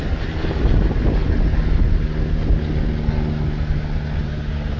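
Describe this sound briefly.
A motor vehicle's engine running, under an uneven low rumble.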